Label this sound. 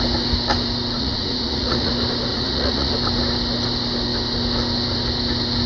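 lock pick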